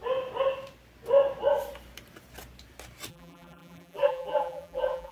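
A dog barking repeatedly in short runs: two barks, another two, then three barks near the end.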